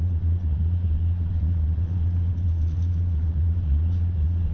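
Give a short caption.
Steady low rumble of a Tokaido Shinkansen bullet train running at speed, heard from inside the passenger car.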